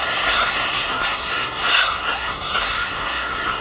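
A large flock of black-tailed gulls calling over one another: many short rising-and-falling calls overlapping, with a louder burst of calls about halfway through.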